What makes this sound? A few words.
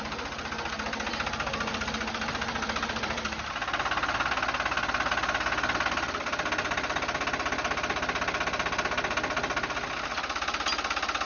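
tractor engine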